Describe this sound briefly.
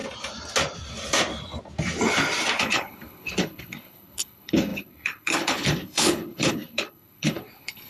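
Clamps being handled and fitted onto the frame of a glass terrarium: a string of sharp clicks and knocks.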